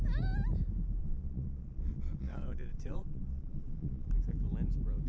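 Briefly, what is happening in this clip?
Wind buffeting the microphone, a steady low rumble throughout.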